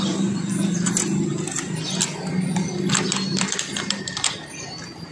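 Irregular small clicks and light jingling, the loudest a few sharp ticks around the middle, over a low engine hum that fades out about two thirds of the way through.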